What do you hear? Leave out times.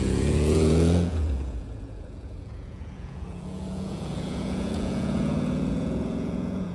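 Cars pulling away one after another, each engine's pitch rising as it accelerates.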